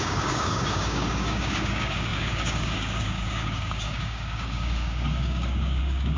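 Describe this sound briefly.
Hino dump truck's diesel engine running as the loaded-hauling-size truck drives up and passes close by on a rough dirt-and-gravel road.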